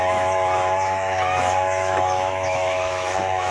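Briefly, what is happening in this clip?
A small motor running at a steady speed, a constant hum with evenly spaced overtones.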